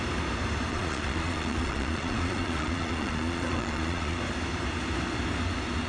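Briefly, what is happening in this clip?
Freight train of covered hopper wagons rolling past.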